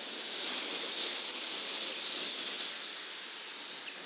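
ED4M suburban electric train hissing at the platform. The loud hiss swells about a second in and eases off by about three seconds.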